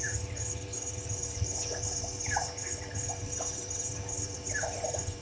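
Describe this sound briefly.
Outdoor bush ambience.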